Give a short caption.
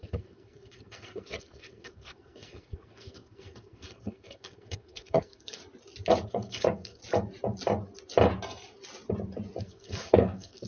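Hands kneading soft naan dough in a glazed clay bowl.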